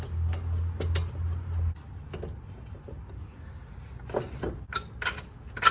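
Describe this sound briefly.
Ratchet wrench clicking at an even pace over a low hum while the coilover's strut-to-knuckle bolts are tightened.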